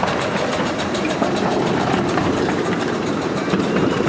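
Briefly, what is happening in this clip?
Miniature live-steam locomotive pulling away with a loaded passenger train: hissing steam with regular exhaust chuffs that quicken and grow louder as it comes closer.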